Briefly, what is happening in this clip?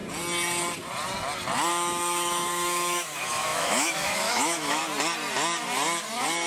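Small engines of radio-controlled off-road cars revving up and down in a high buzzing whine.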